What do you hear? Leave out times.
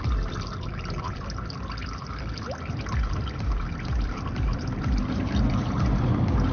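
Thin stream of old engine oil trickling steadily from around the spin-on oil filter of an Audi Q2 1.4 TFSI, draining during an oil change.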